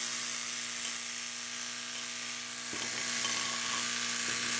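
AC electromagnet made from a large transformer, running on 250 volts, giving a steady mains buzz with a hiss above it while its oscillating field holds an aluminum plate up by eddy currents.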